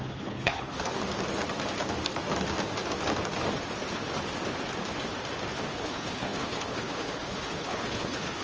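Steady rain falling: an even hiss made of many fine drop ticks.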